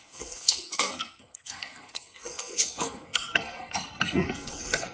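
Close-up eating sounds: noodles slurped up with chopsticks, and a spoon clicking against a small glass bowl in short irregular knocks.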